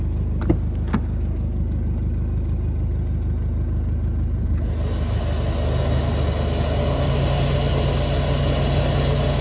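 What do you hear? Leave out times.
Ute engine idling steadily.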